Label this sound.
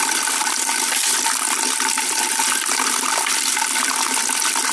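water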